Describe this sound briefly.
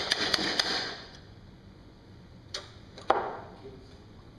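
Hand handling of small hard objects at the lathe: a few sharp clicks.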